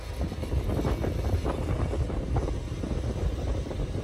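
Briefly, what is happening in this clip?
Lathe running, turning a welded steel axle shaft while a flat file rasps against the spinning flange and shaft.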